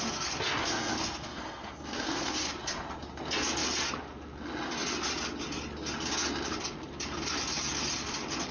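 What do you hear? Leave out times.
Electric winch on a car-hauler trailer running, its motor and gears whirring as it winds in the taut cable, the sound rising and falling under the load. A steady low hum runs underneath.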